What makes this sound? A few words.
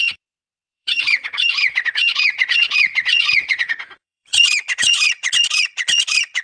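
francolin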